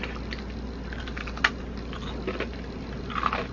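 Crunching and chewing of a thin, crisp Lotte waffle cookie: faint, irregular crunches, with one sharper crack a little before halfway and a few more near the end.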